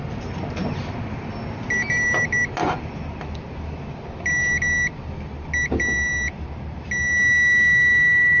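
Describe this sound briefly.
ANENG Q1 multimeter's continuity buzzer beeping as the probes touch the solder pads of an LED backlight strip connector: four short beeps.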